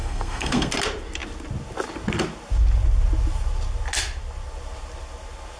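Deep bass booms of a horror soundtrack, one about two and a half seconds in and another at the very end, each dying away slowly. Between them, sharp clicks and knocks of a door handle and a door.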